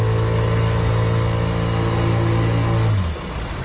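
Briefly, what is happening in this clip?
Small outboard motor pushing a boat along.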